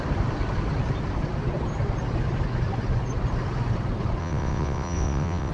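Steady low rumble of slow, congested road traffic: motorcycle engines, a bus and a truck running close by at crawling speed.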